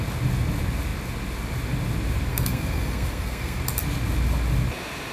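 Low background rumble that drops away near the end, with two faint clicks of a computer mouse.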